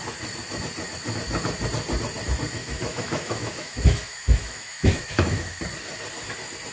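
Sugar syrup boiling with semolina rasgullas in a pot on the stove: an irregular low bubbling, with a few louder thumps between about three and a half and five seconds in.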